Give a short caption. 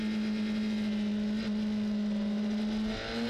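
Honda CBR600RR inline-four engine heard onboard at track speed over wind noise.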